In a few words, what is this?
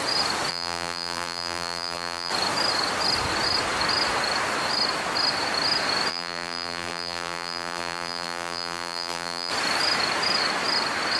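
cricket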